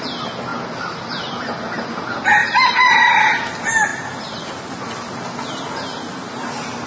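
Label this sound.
rooster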